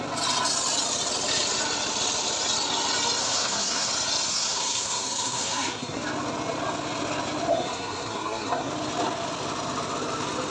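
Large circular saw blade on a homemade saw bench ripping along a plank of old teak: a continuous, loud cutting noise with the saw's drive running underneath. The level dips briefly near the end.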